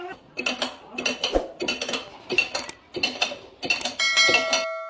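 Repeated sharp metal clanks, about two a second, from the steel bar and screw jig of a truck-tyre spreading rig. About four seconds in, a bell-like notification ding rings for most of a second and cuts off abruptly.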